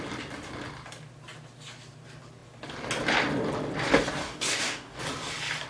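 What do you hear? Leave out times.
Rummaging at a workbench while searching for a small part: a run of light knocks, clicks and scrapes of things being moved and handled.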